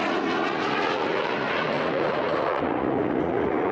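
Fighter jet engine noise during a flyby, with a sweeping shift in tone as the jet passes; the hiss thins out about three seconds in.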